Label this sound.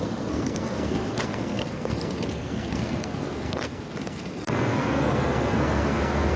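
suitcase wheels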